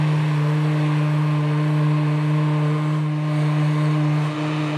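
Electric random orbital sander running steadily at a constant pitch, a hum with a noisy whir over it, as it sands a lacquered wood finish with 400-grit paper.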